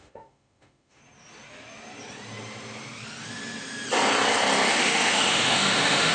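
Handheld power drill running: its motor winds up gradually over about three seconds, then jumps abruptly to full, loud running about four seconds in.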